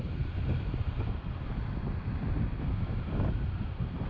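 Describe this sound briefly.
Steady wind rushing and buffeting over a chest-mounted action camera's microphone while riding an electric scooter at speed.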